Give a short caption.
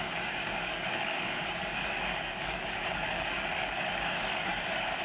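Steady wind and road noise from an action camera mounted on a vehicle cruising at highway speed, a constant rushing with no change in pace.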